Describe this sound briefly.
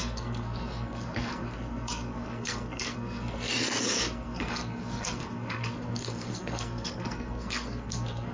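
Close-miked chewing and wet mouth sounds of someone eating rice with Bicol Express and fried spring rolls (lumpiang shanghai), with small clicks throughout and a few louder bites. A steady low hum lies underneath.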